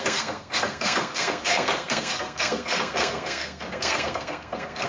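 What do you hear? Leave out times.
Hand ratchet with a 10 mm socket clicking quickly in runs as it backs out headlight mounting bolts.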